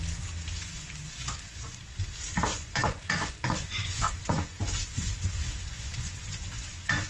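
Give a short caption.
Chopped onion and garlic frying in oil in a non-stick wok, stirred with a wooden spatula: a light sizzle under frequent scraping clicks of the spatula against the pan.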